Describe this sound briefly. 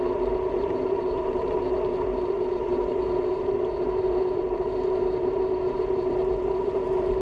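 Bicycle rolling steadily on asphalt, heard from a handlebar-mounted camera: a continuous whir and road rumble with wind buffeting the microphone.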